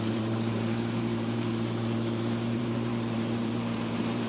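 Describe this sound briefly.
Electric-converted Craftsman LT1000 lawn tractor running under its 48-volt electric motor with the deck engaged, the belts and mower blades spinning as it drives over grass: a steady, pretty loud hum and whir with no engine exhaust note.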